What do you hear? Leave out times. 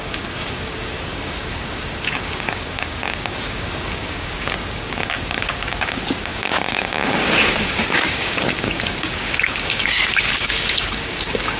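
Hands digging and squelching through wet mud.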